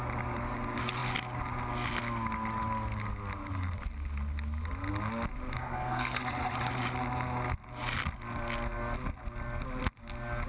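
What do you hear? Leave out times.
Yamaha GP1300 WaveRunner's two-stroke three-cylinder engine running at speed over water, heard close up from the front of the hull.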